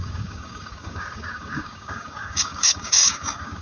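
High-voltage arcing from a flyback transformer driven by a single MOSFET off a battery cell: a run of short, loud hissing crackles starting about two and a half seconds in, the longest near three seconds.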